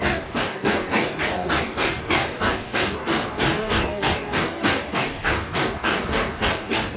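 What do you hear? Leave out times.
Steam locomotive working steadily under way.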